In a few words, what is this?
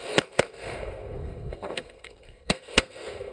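gunshot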